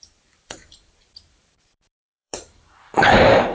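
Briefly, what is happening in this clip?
Curved grooming scissors snipping the fur on a dog's face.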